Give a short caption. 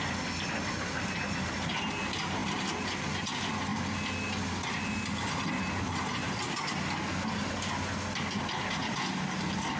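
Hitachi Zaxis 210F excavator's diesel engine running steadily under load, while its steel bucket scrapes and knocks against large rocks, with repeated stone-on-metal clatters and a few louder knocks.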